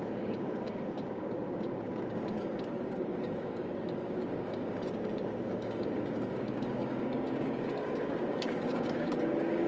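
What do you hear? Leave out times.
Inside an Audi A4 Avant TDI diesel car pulling away and accelerating: the engine note rises in pitch through the gears.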